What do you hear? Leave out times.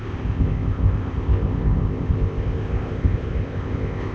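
Heavy surf of a rough sea whipped up ahead of a typhoon, waves breaking and washing in one after another, the noise swelling and easing as the sets come in. Wind buffets the microphone.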